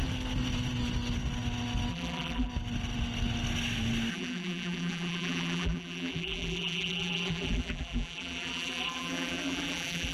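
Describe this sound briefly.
Racing sidecar outfit's engine running hard on track, heard from on board with wind rushing past.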